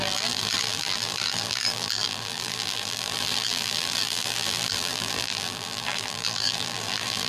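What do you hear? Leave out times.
Chopped garlic and onion sizzling in hot oil in a stainless steel wok, with a metal spatula repeatedly scraping and tapping against the pan as it stirs.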